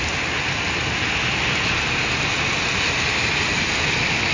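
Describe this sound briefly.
Heavy rain falling steadily.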